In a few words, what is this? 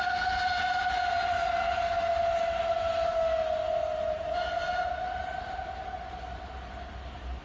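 steam whistle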